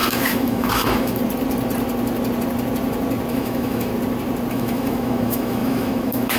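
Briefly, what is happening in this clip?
Plastic pack of markers being handled and opened.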